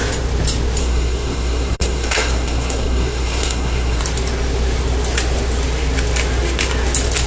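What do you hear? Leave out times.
Scattered light clicks and taps as hands handle pomegranates on a wooden plate and break one open, over a steady low hum.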